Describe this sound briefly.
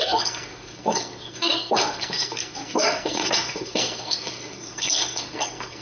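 Squeeze bottle of dollar-store glue sputtering as the last of the glue is forced out.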